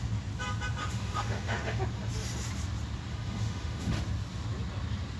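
Steady low rumble of a vintage train running, heard from inside a passenger carriage. Brief voices come in about half a second in.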